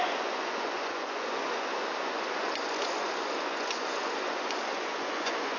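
Rushing river water from rapids: a steady, even noise with no change in level.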